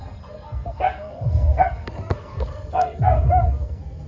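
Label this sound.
animal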